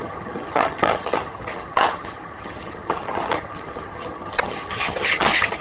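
A caver crawling on his belly and hands over rock through a tight squeeze: scattered scrapes and knocks of body, clothing and hands against the stone, a few sharp ones spread unevenly.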